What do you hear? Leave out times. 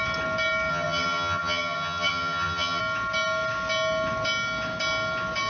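Norfolk & Western 611, a Class J 4-8-4 steam locomotive, standing with its air pumps beating in a steady rhythm over a constant whine and hiss.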